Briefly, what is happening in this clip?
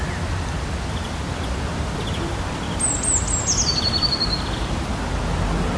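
Outdoor ambience.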